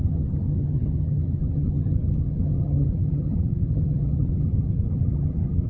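Steady low rumble of engine and airflow noise inside the cabin of an Airbus A320 descending on final approach.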